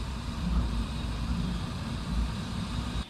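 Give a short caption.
Motorcycle engine running steadily under wind and road noise.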